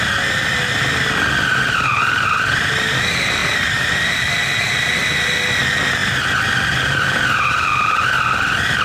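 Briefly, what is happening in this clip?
KitchenAid mini food chopper starting up and running with a steady high motor whine as it blends butter, sugar, egg and flour.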